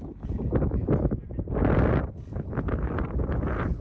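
Strong wind buffeting the phone's microphone: a loud rushing rumble that comes in gusts, loudest about halfway through.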